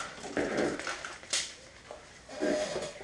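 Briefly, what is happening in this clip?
Handling noise from unboxing plastic bike shifter parts and their cardboard box: bursts of rustling and knocking.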